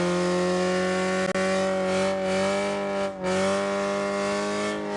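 Miata kart's four-cylinder engine held at high, steady revs during a line-lock burnout, the rear tyres spinning and smoking, with a short dip in revs about three seconds in.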